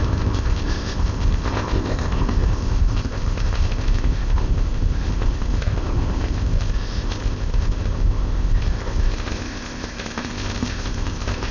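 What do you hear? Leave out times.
2023 Ibis Ripmo AF mountain bike on Maxxis Assegai tyres riding fast down a dirt trail: tyres running over dirt and the bike knocking and rattling over bumps, under heavy wind noise on the microphone.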